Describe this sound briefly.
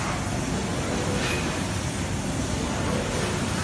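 Steady machinery noise from a potato-chip processing and packaging line, a constant even rush with a faint hum underneath.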